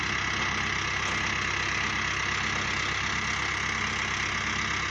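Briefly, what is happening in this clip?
Mahindra Arjun Novo 605 DI tractor's diesel engine running steadily with its tipping trailer raised to unload soil.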